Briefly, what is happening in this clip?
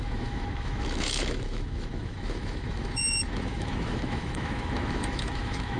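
Steady wind rush and road noise on the microphone during a road-bike ride.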